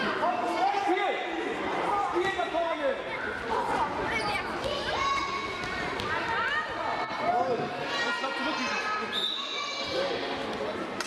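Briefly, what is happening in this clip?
Girls' handball game in a sports hall: children's voices shouting and calling across the court, with the thuds of the ball bouncing and striking, echoing in the hall.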